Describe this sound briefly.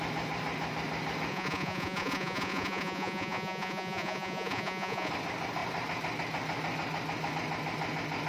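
Diesel engine of a mobile rice milling machine running steadily, with a fast, even chugging beat.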